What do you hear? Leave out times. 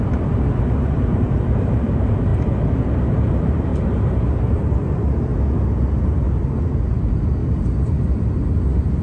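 Airbus A350 at takeoff power heard from inside the cabin: its Rolls-Royce Trent XWB engines and the airflow make a loud, steady low rumble as the jet leaves the runway and climbs.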